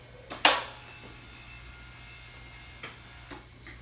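Voice-controlled hospital bed lowering its back section, with a low steady motor hum. A single sharp click comes about half a second in, then a couple of faint ticks near the end.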